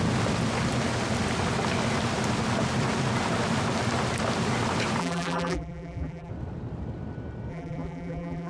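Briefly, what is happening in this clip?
Steady heavy rain over a low sustained drone.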